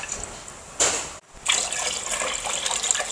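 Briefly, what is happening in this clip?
Water poured from a plastic jug into a large stainless steel pot of broth, splashing steadily.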